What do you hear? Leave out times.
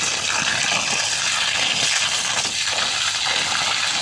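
A steady stream of water from a garden hose splashing onto the soil in grow bags, a continuous hissing splash.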